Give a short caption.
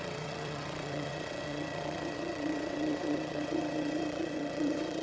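Small gasoline engine of a hydraulic log splitter running steadily.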